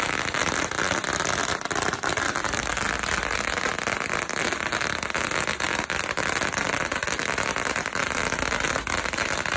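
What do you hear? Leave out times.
Long strings of firecrackers going off on the pavement: a dense, unbroken crackle of rapid small bangs.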